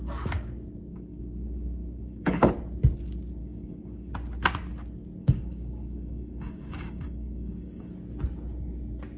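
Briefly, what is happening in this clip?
Kitchen knife cutting raw chicken breasts on a plastic cutting board: irregular sharp knocks and clicks of the blade hitting the board, mixed with the handling of pieces into a foil pan.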